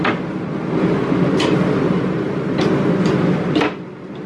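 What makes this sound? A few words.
cabinet door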